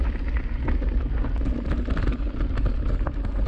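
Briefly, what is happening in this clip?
Enduro mountain bike descending a rough, rocky dirt trail at speed: tyres rolling over dirt and stones, the bike rattling with frequent sharp clicks and knocks. Wind buffets the bike-mounted camera's microphone.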